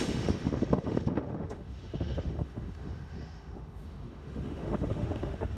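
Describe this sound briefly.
Freight cars rolling past close by, wheels clattering over the rail joints.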